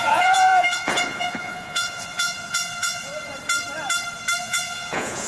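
A protesters' horn sounds a steady held tone over shouting voices. A sharp bang comes about half a second in and another near the end, and a run of quick sharp clicks, about three a second, fills the second half.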